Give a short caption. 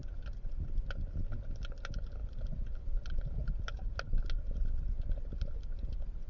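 Underwater sound picked up by a camera in its waterproof housing just below the sea surface.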